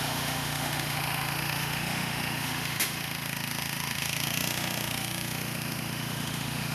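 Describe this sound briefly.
Small petrol engine of a walk-behind garden tiller running steadily at an even pitch while the tiller works the soil.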